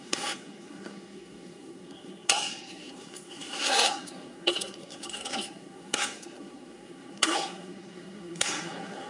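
A spatula scraping and knocking against the side and bottom of a metal cooking pot while cooked rice is stirred and tossed, in irregular strokes about once a second, over a steady low hum.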